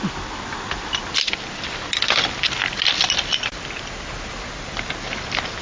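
A few sharp clicks and knocks: a single loud one about one and a half seconds in, then a quick cluster between about two and three and a half seconds in.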